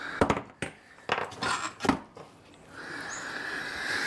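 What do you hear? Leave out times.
Screwdriver and plastic housing noises as the pull-start cover is screwed back onto a Ryobi two-stroke trimmer. Scattered clicks, scrapes and knocks.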